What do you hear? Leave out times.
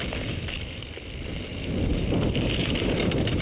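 Mountain bike descending a dirt trail at speed, heard from a chest-mounted GoPro: wind rushing over the microphone and knobby tyres rolling over dirt, with rattles and knocks from the bike.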